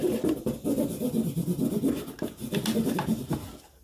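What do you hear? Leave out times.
Electric model steam locomotive running along its track, the motor and wheels rumbling unevenly on the rails.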